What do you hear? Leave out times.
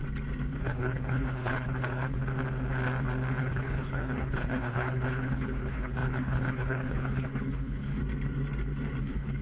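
Off-road go-kart engine running steadily as the kart drives along, heard on board, its note rising and falling a little with the throttle.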